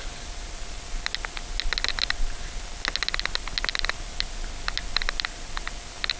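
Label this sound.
scrubbing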